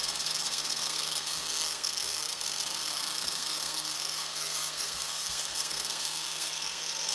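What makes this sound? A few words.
angle grinder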